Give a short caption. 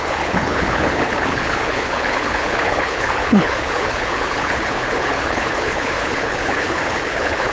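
Small rocky creek running over stones in little cascades: a steady rush and trickle of water.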